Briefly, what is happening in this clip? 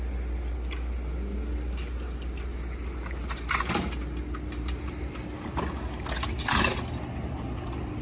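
A heavy rented Oslo city bike rattling as it rolls over the concrete ramps.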